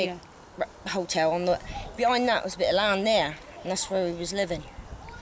Efford Walk One: More about the Showmans Guild - More about the Showmans Guild
Plymouth, UK, 14 September 2010, 08:28